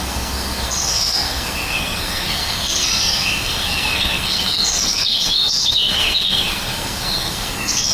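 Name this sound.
bird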